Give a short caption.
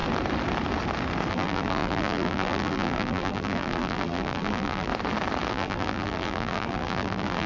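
Heavy rain pouring down as a steady hiss.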